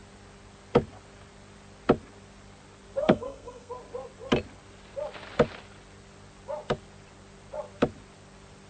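Axe blows chopping into a tree trunk: eight sharp strikes a little over a second apart, with short pitched squeaks between some of them. Near the end a steady high ringing tone fades in and grows louder.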